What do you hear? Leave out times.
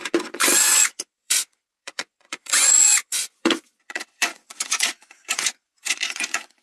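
Cordless drill-driver whirring in three short runs, backing out the power supply's mounting screws.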